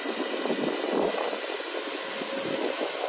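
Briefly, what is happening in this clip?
Battery-powered P190D ride-on road vacuum sweeper running as it drives along: a steady hiss with a faint constant tone from its motors and fan.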